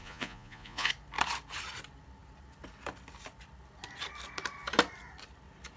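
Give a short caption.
An SSD's clear plastic packaging tray and cardboard box being handled as the drive is unpacked: scattered clicks, taps and short crinkles.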